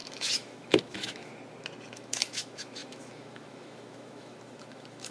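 A few short, light clicks and scrapes of small tools and parts being handled on a work table, the sharpest click about half a second in.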